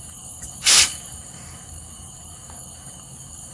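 A single short, loud hiss about half a second in, over a faint steady background hum.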